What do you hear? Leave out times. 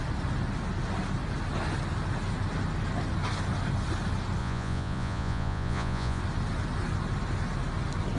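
Storm wind blowing steadily over the microphone, a continuous low rush with choppy harbour water beneath it.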